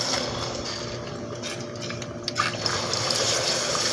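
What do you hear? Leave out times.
A steady rushing hiss with a low hum under it, and a few light metallic clinks as steel tongs grip and lift a hot crucible at a small forge.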